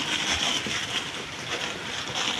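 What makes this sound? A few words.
footsteps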